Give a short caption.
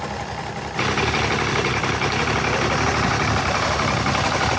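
Mercury 250 EFI V6 two-stroke outboard idling steadily in the water.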